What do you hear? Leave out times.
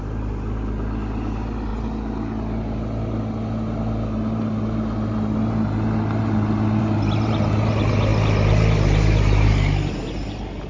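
Diesel engine of a semi-trailer truck on a dirt road, approaching and growing steadily louder.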